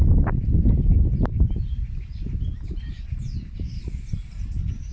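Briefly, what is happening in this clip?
Birds chirping and calling over a loud, uneven low rumble with scattered knocks.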